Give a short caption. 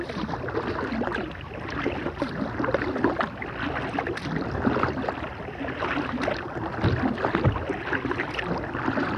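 Water splashing and lapping against a plastic Lifetime kayak's hull as it is paddled on calm water, a steady crackly sloshing with paddle drips.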